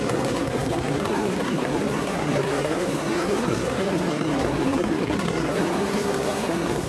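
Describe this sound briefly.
Wind rushing over a helmet camera's microphone in skydiving freefall.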